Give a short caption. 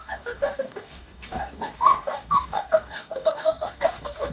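Chocolate Labrador puppies squeaking and whining in many short, high yelps while they eat from stainless steel bowls, with sharp clicks and clinks among them.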